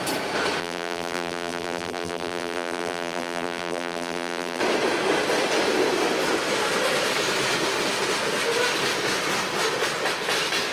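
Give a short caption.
CSX freight locomotive's air horn sounding for a grade crossing in blasts.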